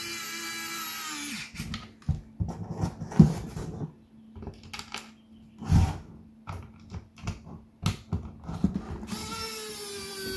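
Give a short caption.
General Tools 500 cordless precision screwdriver's small electric motor whining as it drives a screw into a plastic case.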